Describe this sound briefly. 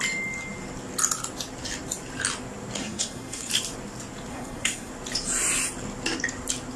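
Close-up eating sounds from crispy pata (deep-fried pork leg) eaten by hand.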